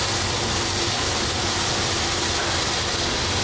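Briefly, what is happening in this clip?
Massed match heads catching fire in a chain reaction.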